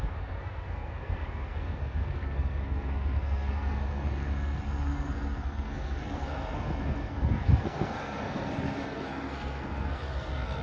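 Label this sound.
engine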